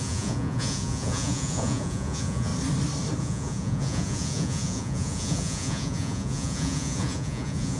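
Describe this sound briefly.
Double-deck electric passenger train passing close below on the junction tracks: a faint whine slowly falls in pitch.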